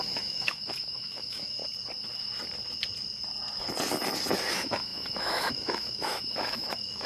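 Crickets chirping steadily in the background, with close-miked clicks and smacks of people chewing food. A brief louder hiss-like burst comes about halfway through.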